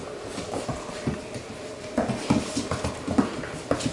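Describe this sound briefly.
Several Labradoodle puppies scampering and playing, their claws clicking and pattering irregularly on a hard floor, with scuffling.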